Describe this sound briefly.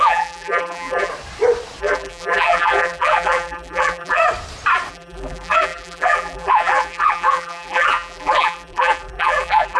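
Jagdterriers barking rapidly and without let-up while baying a wild boar.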